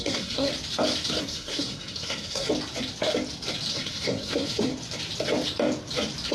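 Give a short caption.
A wooden pestle pounding in a large wooden mortar, grinding a wet paste.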